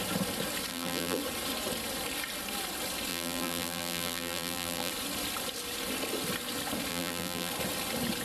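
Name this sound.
water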